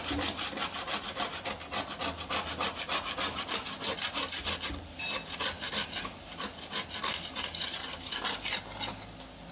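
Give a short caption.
A small flat metal scraper blade scraped in quick repeated strokes across a rusty steel vehicle floor pan, rasping off caked rust and matted fibrous padding, with brief pauses between runs of strokes.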